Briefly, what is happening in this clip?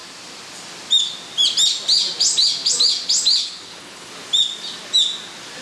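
Small birds chirping: short, high chirps in quick runs of three to six.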